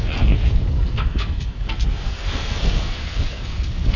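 Strong wind buffeting the microphone on a small sailboat under sail, a constant deep rumble, with water washing against the hull and a louder hiss of spray about two and a half seconds in.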